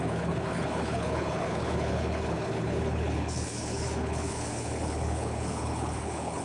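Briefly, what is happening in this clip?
Vintage Bernina Railway electric train, the 1916 locomotive BB 81 hauling old coaches, passing close by: a steady low hum and rolling noise from the wheels on the rails.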